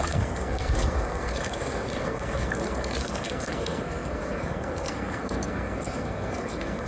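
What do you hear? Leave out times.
Small waves lapping and sloshing against the river bank, with wind gusting on the microphone.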